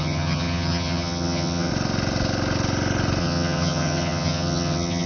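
Small 196cc air-cooled diesel engine running steadily under load with a fast, even beat, turning the alternator while the diesel-electric golf cart pulls a pickup truck.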